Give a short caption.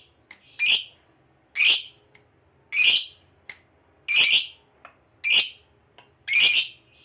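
A lovebird calling.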